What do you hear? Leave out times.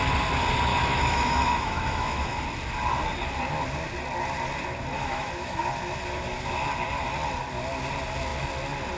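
Jet ski engine running at speed, its pitch wavering up and down with the throttle, over a steady rush of water.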